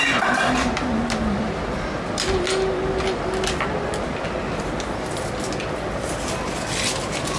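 Kitchen dishes and utensils being handled: a quick burst of sharp clacks at the start, then a few scattered lighter clicks and knocks.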